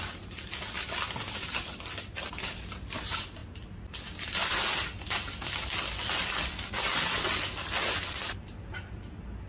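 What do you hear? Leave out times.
Household handling noises.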